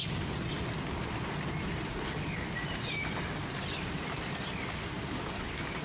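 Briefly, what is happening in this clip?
Steady rain falling.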